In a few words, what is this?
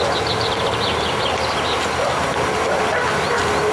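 bird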